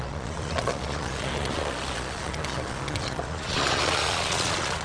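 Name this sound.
sea waves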